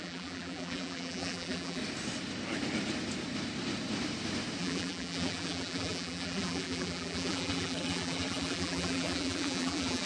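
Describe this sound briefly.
CSX coal train approaching and passing: the rumble of its diesel locomotives and the rolling of its wheels grow steadily louder.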